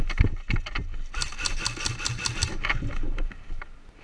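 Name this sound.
airsoft gun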